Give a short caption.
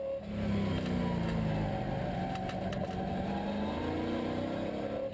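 TVR Tuscan V8's Ford V8 engine heard from inside the cockpit under race load. The revs climb and fall through the gears, with short breaks in the note at the gear changes several times.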